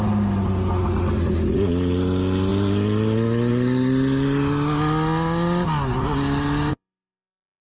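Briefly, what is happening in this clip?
Honda CB750 Four's air-cooled inline-four engine running on the road.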